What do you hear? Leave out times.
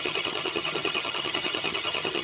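2005 Ford 6.0 Power Stroke V8 diesel cranking on the starter without firing, in a steady, even rhythm.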